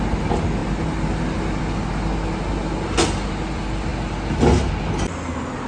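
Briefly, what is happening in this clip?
Road vehicle running, probably a city bus.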